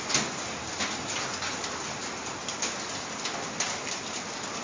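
Rain mixed with volcanic sand and small stones falling. It makes a steady hiss with irregular sharp ticks and clicks as the grit strikes hard surfaces.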